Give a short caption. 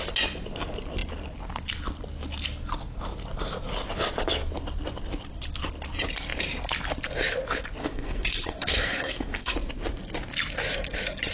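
Close-miked eating sounds of instant noodles: several long slurps.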